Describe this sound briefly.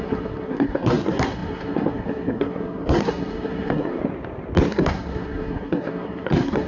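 A Piromax Fireball PXB2203 consumer firework battery (16 shots, 30 mm) firing its shots in sequence.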